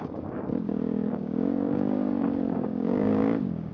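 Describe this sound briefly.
Dirt bike engine running along a rough trail, its pitch rising and falling as the rider opens and closes the throttle. Knocks and rattles from the bike over bumps.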